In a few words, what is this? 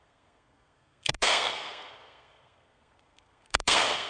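pistol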